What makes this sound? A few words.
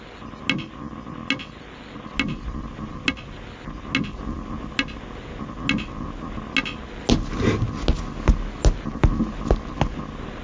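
ticking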